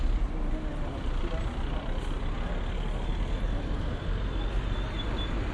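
Outdoor street ambience: a steady low rumble of road traffic, with faint voices.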